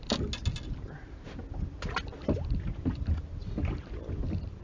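Wind on the microphone and water on the boat hull make a steady low rumble, broken by several sharp knocks and clatters on the boat, the loudest about two and a half seconds in.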